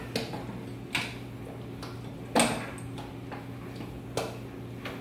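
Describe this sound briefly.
Irregular clicks and knocks of a hand-held manual can opener being fitted and worked on the rim of a can of coconut milk.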